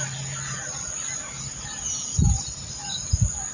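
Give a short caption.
Outdoor pond ambience: wind buffeting the microphone in irregular low gusts, with faint scattered chirps of small birds and a steady high-pitched tone in the background.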